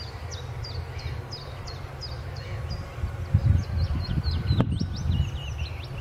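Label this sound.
bird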